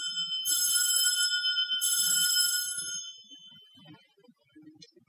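Altar bells rung three times, about a second apart, each ring a cluster of high bell tones that hangs on and dies away. The ringing marks the elevation of the host just after the words of consecration over the bread.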